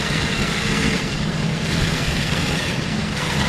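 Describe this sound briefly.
Engine idling steadily, a continuous low rumble with no change in speed.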